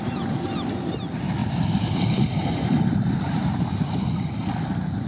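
Wind on the microphone and waves washing at the waterfront: a steady, even rush with its weight in the low end.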